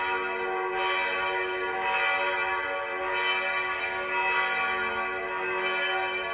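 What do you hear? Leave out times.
Felsenkirche church bells ringing steadily, heard from inside the church. The strikes follow one another without a break, so their tones ring over one another.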